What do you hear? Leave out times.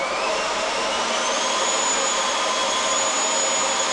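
Old water heater tank draining fast.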